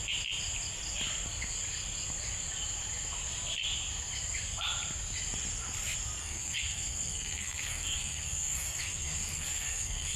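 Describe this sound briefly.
Evening insect chorus: a steady high-pitched trill that never lets up.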